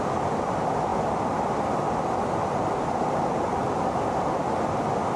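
Steady, even roar of rushing air and jet noise from aircraft in flight. It has no tones or changes.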